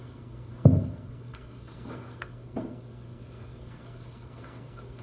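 A sharp, loud thump about half a second in, followed by a few lighter knocks and small clicks from people handling things, over a steady low hum.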